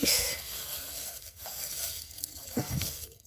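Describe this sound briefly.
Plastic bags of frozen fish and meat crinkling and knocking against each other as they are shifted about by hand inside a freezer.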